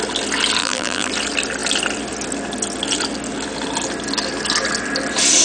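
Sweetened red Kool-Aid poured in a steady stream from a bowl into a glass jar packed with pickles, trickling as the jar fills; a louder hiss about five seconds in.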